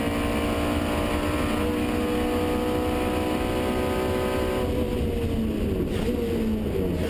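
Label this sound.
race car engine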